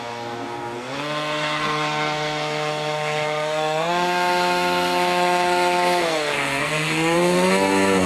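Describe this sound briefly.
RC airboat's NTM PropDrive 50-60 brushless electric motor spinning an APC 7x8 air propeller.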